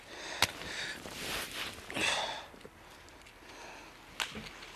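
Sniffing and breathing. There is a sharp click about half a second in and another near the end, as the gloved hands handle scrap metal taken off a fishing magnet.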